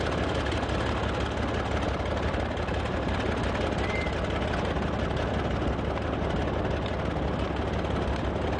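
Boat engine running with a steady, unchanging drone.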